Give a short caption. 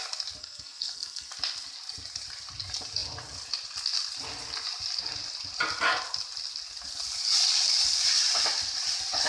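Chopped agathi flowers and onions sizzling in hot oil in a clay kadai, stirred and scraped with a steel spoon. Sharp clinks of steel against the pan come.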